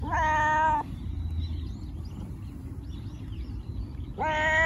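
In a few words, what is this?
cat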